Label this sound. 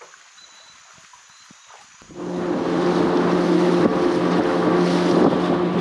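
outboard motor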